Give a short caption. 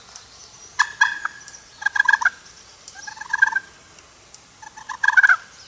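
Wild turkeys calling.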